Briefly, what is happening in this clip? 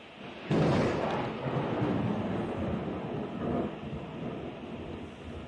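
A close thunderclap over steady heavy rain.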